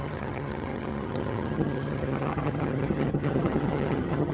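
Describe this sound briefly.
Wind buffeting a phone's microphone while riding along a street, with the rumble of the moving ride underneath.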